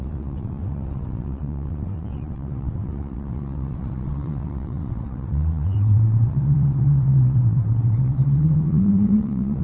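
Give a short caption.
A motor vehicle engine accelerating.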